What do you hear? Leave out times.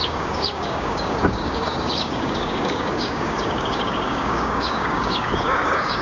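Small birds chirping over and over in rural open air, with a couple of brief rapid trills, over a steady outdoor background noise.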